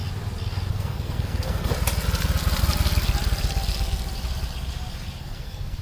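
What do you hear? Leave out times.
Motor vehicles passing, their engine noise swelling and fading several times.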